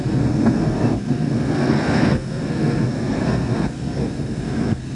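Cockpit noise of a MiG-29 fighter in flight: the steady rumble of its two Klimov RD-33 turbofan engines and the rush of air over the canopy, heard from inside the cockpit.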